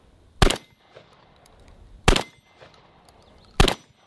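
Mossberg 930 12-gauge semi-automatic shotgun firing three rounds of birdshot field load in steady succession, about a second and a half apart, each a sharp report with a short tail.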